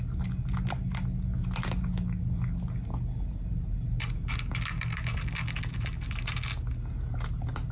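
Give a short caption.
A tabby cat crunching dry kibble from a bowl: sharp crunches and chewing in irregular clusters, over a low steady hum.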